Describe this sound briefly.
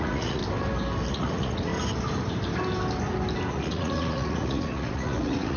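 Water dripping and trickling steadily, with many small plinks at varying pitches.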